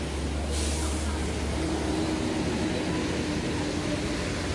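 A motor vehicle's engine running close by in street traffic, a steady low rumble. Two short hisses cut through it, about a second in and near the end.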